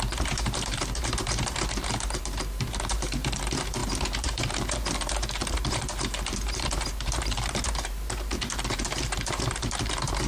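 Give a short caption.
Rapid, continuous typing on a computer keyboard, a dense stream of keystrokes at speed-test pace of around 130 words per minute. The typing breaks off for a moment only a few times.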